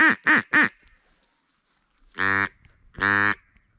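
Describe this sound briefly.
Duck call blown in mallard-hen quacks: a quick descending run of five quacks.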